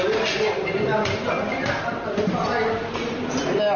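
Indoor talk with a few sharp clinks of a metal spoon on small ceramic bowls as topping is spooned into them.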